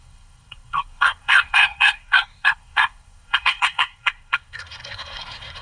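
Wild turkey calls: a loud series of about eight evenly spaced yelping notes, then a quicker run of six or seven sharper notes. Near the end comes a longer, quieter rattling gobble from a tom.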